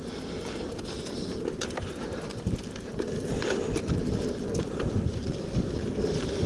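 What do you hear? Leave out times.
Mountain bike rolling down a loose dirt and stony trail: a steady low rumble of the tyres on the ground, with scattered sharp clicks and knocks from stones and the bike's rattling parts.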